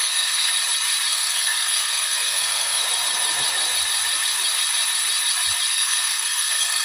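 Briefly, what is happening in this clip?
Cylinder boring machine running, its boring bar cutting out the bore of a motorcycle cylinder block during a rebore.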